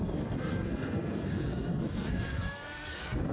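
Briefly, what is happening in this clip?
Thunder Tiger Raptor 50 SE radio-controlled helicopter in flight: its TT 53 glow-fuel engine and rotors running, the engine's pitch rising and dipping again and again as it is thrown through manoeuvres.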